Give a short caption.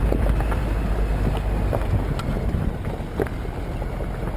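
Jeep Wrangler JK's four-cylinder turbodiesel engine running at a steady low drone while driving over a rough, stony track, with occasional knocks.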